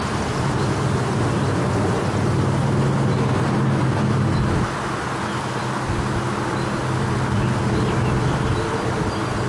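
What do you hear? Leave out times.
Outdoor ambience.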